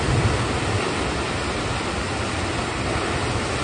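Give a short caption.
Steady rush of whitewater from a man-made river play wave running at high spring flow.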